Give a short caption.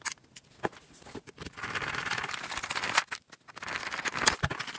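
Small screwdriver turning a screw into a plastic battery-pack housing.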